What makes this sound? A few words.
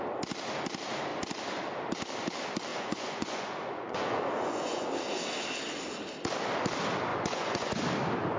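gunfire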